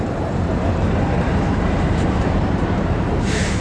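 Busy city street ambience: a steady rumble of traffic, with a short hiss near the end.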